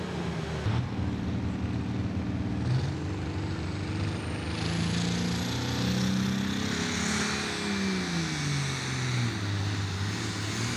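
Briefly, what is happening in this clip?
Ford farm tractors' diesel engines running hard at full throttle while pulling a weight-transfer sled.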